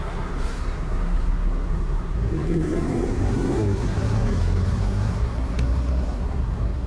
cologne, spichernstrasse, verkehr, morgens
stereofeldaufnahmen im september 07- morgens
project: klang raum garten/ sound in public spaces - in & outdoor nearfield recordings